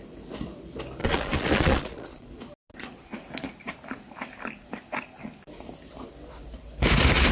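Close-up eating sounds: two loud crunchy bites, about one and a half seconds in and again near the end, with short chewing clicks in between.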